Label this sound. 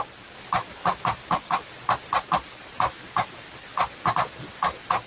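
stylus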